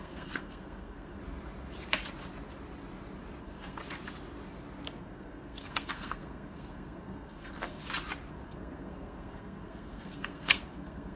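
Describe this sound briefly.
Pages of a paper planner being turned and smoothed by hand: a string of short paper rustles and flicks at uneven intervals.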